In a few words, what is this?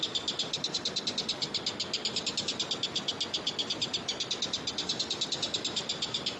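animal call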